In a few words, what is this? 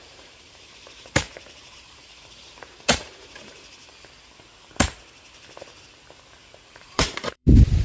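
chopping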